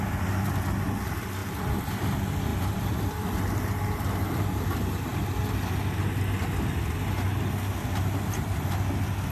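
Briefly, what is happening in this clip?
Allis-Chalmers tractor engine running steadily under load, pulling a small square baler that is picking up and baling straw from a windrow.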